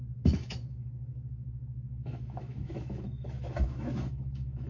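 Someone handling things off-camera while adjusting a light: a sharp knock about half a second in, then rustling with small clicks and another knock, over a steady low hum.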